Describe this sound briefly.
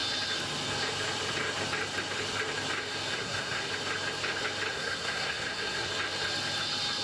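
Drill mill running, drilling a small pin hole through a metal part: a steady motor and spindle whine over a hiss, holding even throughout.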